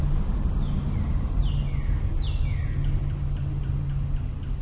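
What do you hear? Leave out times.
Outdoor ambience.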